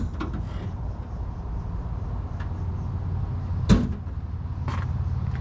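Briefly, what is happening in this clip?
A steady low hum, like a motor running.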